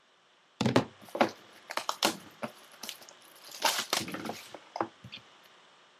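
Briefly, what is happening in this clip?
A cardboard trading-card box being opened and its foil-wrapped pack torn by hand.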